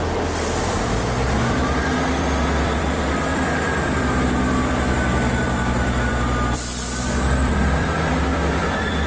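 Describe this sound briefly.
Class 158 diesel multiple unit pulling away from the platform.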